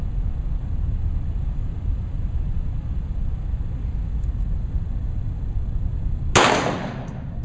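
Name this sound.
pistol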